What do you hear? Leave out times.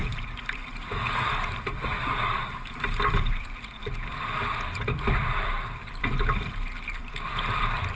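Single racing scull being rowed at a steady low rate of 17–18 strokes a minute.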